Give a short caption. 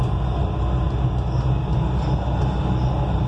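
Dubai Metro train in motion, heard from inside the car: a steady low rumble of the running train.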